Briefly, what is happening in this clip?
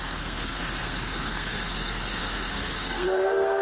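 Steam locomotive No. 1271, an NZR Ja class 4-8-2, hissing steadily as it blows off steam.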